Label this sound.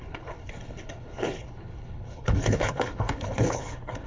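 object handling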